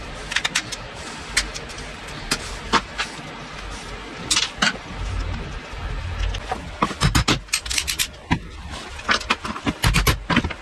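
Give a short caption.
Small metal parts and a screwdriver clicking and clinking while a flexible-shaft handpiece is worked apart by hand; irregular sharp clicks.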